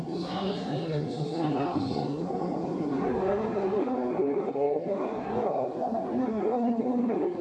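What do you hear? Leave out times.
Soundtrack of a camcorder home video of Hurricane Katrina's storm wind, played through a hall's loudspeakers: a steady, train-like rush of wind, with people in the house talking over it.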